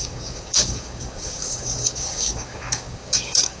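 Hair rollers being pulled out of braided hair by hand: sharp clicks, one right at the start and another under a second in, then a quick run of three near the end, over a faint rustle of hair.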